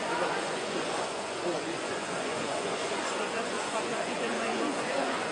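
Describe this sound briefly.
Steady crowd babble, many people talking at once, over a wood lathe turning a large bowl blank as a gouge cuts into it.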